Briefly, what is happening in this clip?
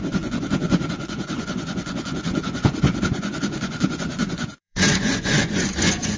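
Handsaw cutting through a thin wooden piece clamped in a vise, in quick steady back-and-forth strokes.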